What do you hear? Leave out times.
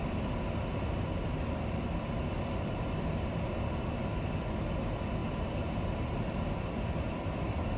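Steady rushing airflow and engine noise on the flight deck of a Boeing 737-800 on short final approach, even throughout, with a few faint steady tones.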